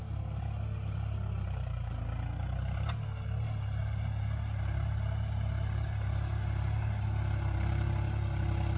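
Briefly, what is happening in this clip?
John Deere 5045D tractor's three-cylinder diesel engine running steadily under load while pulling a rigid cultivator through stubble.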